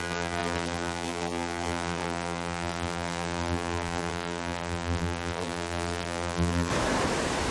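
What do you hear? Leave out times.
Steady rushing outdoor noise.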